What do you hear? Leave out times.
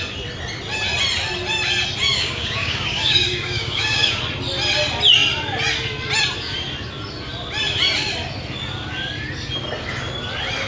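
Many birds chirping and calling at once, a dense run of short overlapping chirps and gliding whistles.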